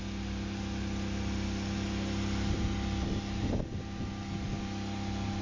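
An engine running steadily at a constant idle: an even low hum with a hiss over it.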